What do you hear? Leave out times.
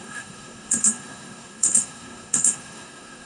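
Someone clicking at a computer.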